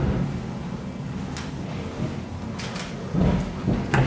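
Steady low background noise in a bare, empty room, with a few light clicks and knocks about one and a half seconds in and again near the end.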